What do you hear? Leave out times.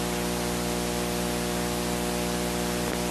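Steady hiss and electrical mains hum of an old recording's background noise.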